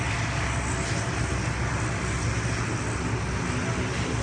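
Lockheed C-130 Hercules's four turboprop engines running on the ground: a loud, steady drone with a deep hum underneath.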